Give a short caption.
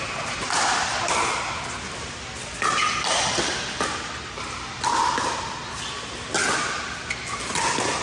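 A series of sharp, irregularly spaced impacts, about a dozen, each with a short ringing tail.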